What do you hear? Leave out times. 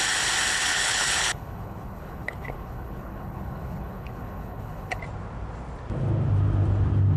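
Cordless drill boring a hole through a black ABS plastic end cap for the Schrader valve.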